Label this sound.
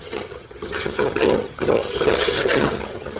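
paper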